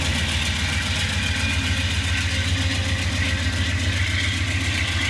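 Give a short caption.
Amtrak P42DC diesel locomotive pulling a passenger train past under power, its engine a loud steady drone.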